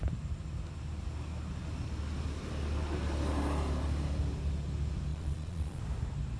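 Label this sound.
road traffic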